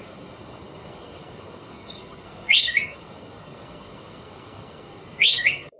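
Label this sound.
fairy-bluebird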